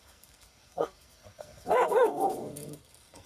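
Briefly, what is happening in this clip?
Dog barking in short runs.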